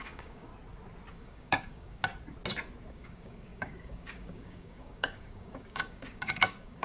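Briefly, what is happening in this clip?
A steel spoon scraping coarsely ground dry masala out of a stainless steel mixer-grinder jar.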